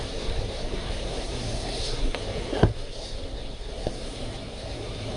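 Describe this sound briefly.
A steady low hum over background noise, with a few small clicks and taps as a control cable end and its C-clip are fitted into a Yamaha 704 binnacle control box.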